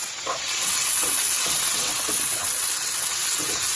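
Chopped vegetables and olives sizzling steadily in hot oil in a frying pan, the hot oil giving the sizzle; a slotted spatula stirs and scrapes them now and then.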